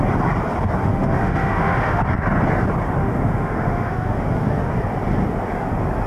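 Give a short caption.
Boeing 737-300's CFM56 jet engines running steadily at low taxi power as the airliner rolls slowly along the ground, with gusty wind rumbling on the microphone.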